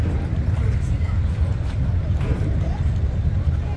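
River cruise boat's engine running with a low, steady rumble as the boat gets under way, with faint chatter of passengers on the deck.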